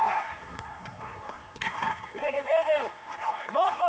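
Voices shouting across an open sports field in drawn-out calls without clear words: one shout right at the start, a longer string of calls in the second half, and another near the end.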